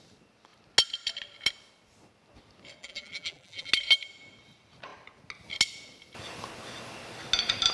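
Steel parts and a wrench clinking and knocking, several sharp metallic knocks with brief ringing, as a 1-inch milling arbor is seated in the spindle of a horizontal mill and its drawbar is tightened. A steady scraping noise runs through the last three seconds.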